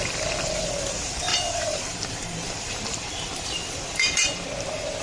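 Luchi sizzling faintly in hot oil in a metal karai, with two sharp clinks of a metal slotted spoon against the pan about four seconds in.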